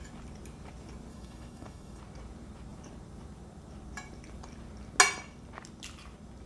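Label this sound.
eating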